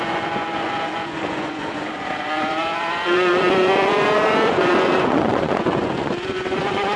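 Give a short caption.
Onboard sound of a 250cc twin-cylinder two-stroke VM superkart engine at racing speed.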